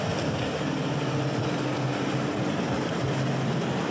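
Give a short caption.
Midnight Express 43 powerboat's outboard engines droning steadily as it runs close by through choppy water, with the rush of its wake and breaking waves.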